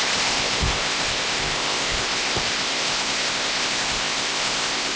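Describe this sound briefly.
Steady rushing of creek water, an even hiss that does not change.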